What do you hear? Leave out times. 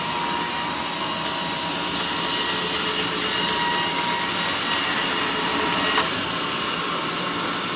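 Band sawmill running, its blade cutting lengthwise through a teak log.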